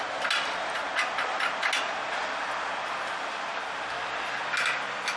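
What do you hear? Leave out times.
Irregular metal clicks and light knocks, singly and in short clusters, as the steel frame parts and fittings of a chalk making machine are handled and fitted together over a steady background noise.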